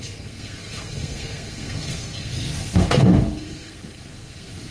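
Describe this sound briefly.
Kitchen tap running into a stainless-steel sink while a metal pot is handled under the stream, with about six sharp clanks as the pot knocks against the sink.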